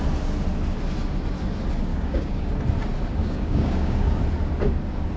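Wind buffeting the microphone: a steady low rumble.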